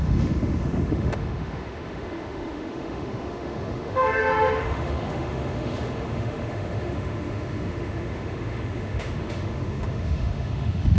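Street ambience with low wind and handling rumble on a handheld microphone, loudest near the start and again near the end. About three and a half seconds in, a vehicle horn sounds once for about a second, a steady two-note toot.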